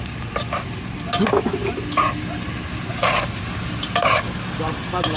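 Metal spoon stirring in a cooking pot: a handful of short scrapes and clicks over a low steady background.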